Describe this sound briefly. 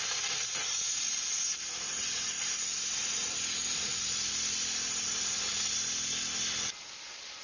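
Hypertherm Powermax 45 XP plasma cutter arc cutting through thick plate steel: a low hum.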